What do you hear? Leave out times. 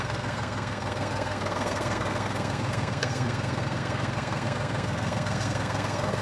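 Steady low engine drone, the running sound of a miniature toy tractor pulling a loaded trolley through mud.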